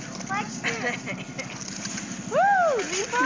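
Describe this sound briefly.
High-pitched voices chattering and calling out in short bursts, with a faint steady low hum underneath.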